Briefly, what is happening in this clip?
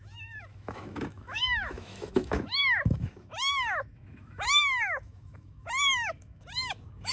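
A young kitten meowing over and over in high, thin, wailing cries, the distress calls of a kitten left without its mother.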